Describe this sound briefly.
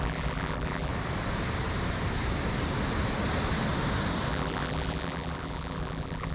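Stormy sea surf.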